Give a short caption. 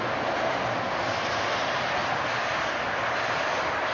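Trains passing close by: a steady rumble of diesel locomotive engines and wheels on the rails. A passenger train's locomotive runs first.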